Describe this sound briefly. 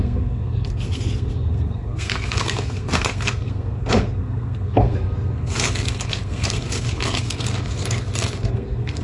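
A spoon clinking and stirring in a glass bowl, with a plastic bag rustling, as a spicy sauce is mixed.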